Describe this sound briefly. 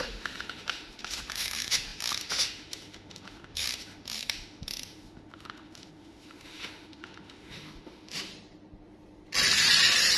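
Plastic toys clicking and scraping as they are handled in a cardboard box.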